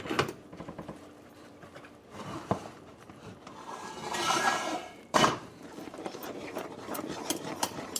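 Metal spoon scraping and clinking against a metal pot while stirring a thick fudge mixture, with scattered knocks and one louder clunk a little past halfway.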